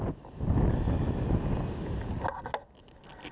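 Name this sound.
wind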